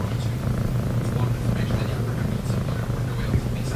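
Domestic cat purring steadily and faintly, close to the microphone.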